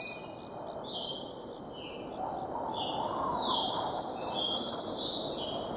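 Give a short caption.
Crickets chirping in a steady, rapid pulse.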